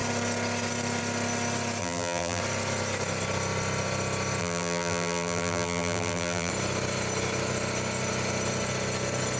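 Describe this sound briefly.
Excavator-mounted vibratory pile hammer running, clamped onto a steel sheet pile and vibrating it into the ground.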